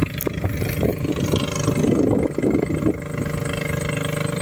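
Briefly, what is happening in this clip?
A boat engine running at a steady speed.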